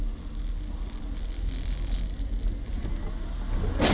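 Steady low engine and road drone inside a moving vehicle on a wet road. Near the end, a short, loud noisy burst cuts across it.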